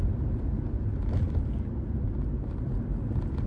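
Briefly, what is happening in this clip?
Car driving, heard from inside the cabin.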